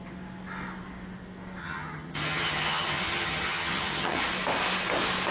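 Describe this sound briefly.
Wooden spatula stirring and scraping thick beetroot halwa in a nonstick frying pan, with a soft sizzle as it cooks down with its liquid boiled off.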